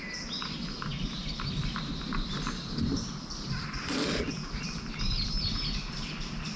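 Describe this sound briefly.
Several wild birds singing and calling at once, mostly short high chirps and whistles.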